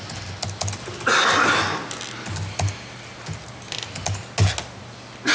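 Laptop keyboard being typed on: scattered key presses in short runs. A brief rush of noise about a second in is the loudest moment.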